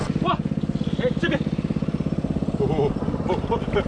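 Engine-driven water pump running steadily with a fast, even chugging beat, pumping seawater out of a tide pit through its suction hose.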